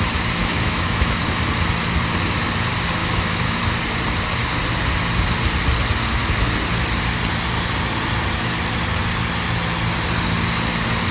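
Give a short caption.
A steady low mechanical hum with an even hiss over it, with a few faint ticks scattered through.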